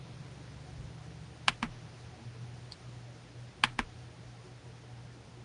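Computer mouse clicks, three sharp pairs about two seconds apart, each pair like a button press and release, with one fainter click between. Otherwise near silence with a faint steady low hum.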